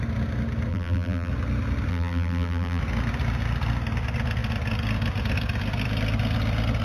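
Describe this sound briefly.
Porsche 911 R's air-cooled flat-six running at a steady idle.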